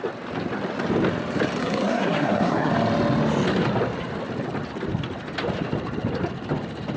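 Small outboard motor on an aluminium fishing boat running as the boat passes close by, loudest around two and a half seconds in, then easing as it moves away.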